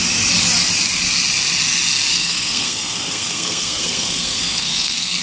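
Spoon-wrapping packaging machine running: a steady, loud hiss with a faint low hum underneath.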